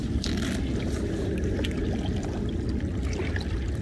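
Low steady rumble of wind and small waves lapping at a rocky shoreline, with a faint brief scrape about half a second in and a few light ticks as a metal fishing lure is worked free of a fish's mouth.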